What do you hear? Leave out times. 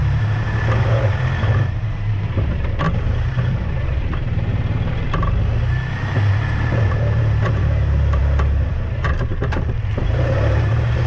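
Kubota compact tractor's diesel engine running as the tractor is driven, its level rising and falling, with occasional clanks and rattles and a faint high whine.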